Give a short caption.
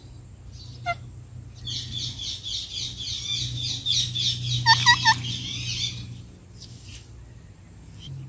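Parrots chattering.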